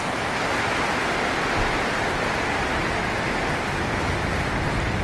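Audience applauding: a steady, dense patter of many hands clapping that holds at an even level.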